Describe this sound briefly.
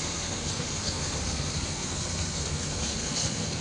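Steady drone of a bus's diesel engine mixed with road and wind noise, heard from inside the moving bus's cab.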